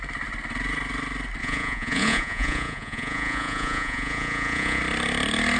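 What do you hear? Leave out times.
Motorcycle engine running while being ridden.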